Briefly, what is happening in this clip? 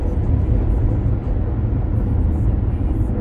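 Steady low rumble of tyre and engine noise heard inside a car's cabin while it drives at highway speed.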